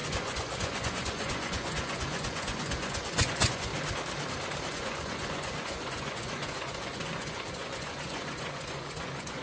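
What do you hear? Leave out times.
Chaff cutter (toka) running and chopping green fodder stalks: a rapid, even clatter over a steady hum.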